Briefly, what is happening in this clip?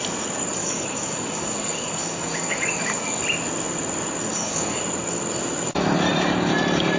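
Outdoor ambience dominated by a steady, high-pitched insect drone.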